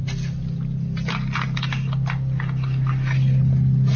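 Small plastic parts bag crinkling and light clicks of small metal threaded inserts being handled, over a steady low hum.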